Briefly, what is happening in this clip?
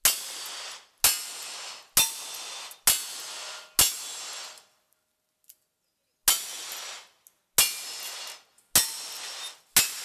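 Gunshots from single-action revolvers.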